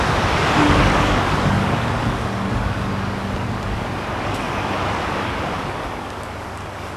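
Strong wind rushing through pine trees, swelling in gusts and slowly fading.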